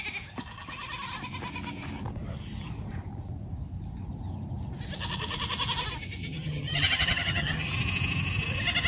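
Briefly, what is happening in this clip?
Goat kids bleating repeatedly.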